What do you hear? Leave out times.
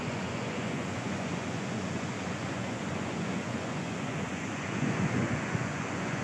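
Duduma waterfall's cascades rushing loudly and steadily.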